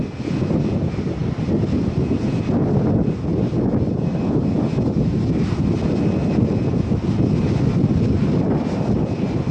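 A Boeing 787 airliner's jet engines running at low power with a steady faint whine, under gusty wind buffeting the microphone.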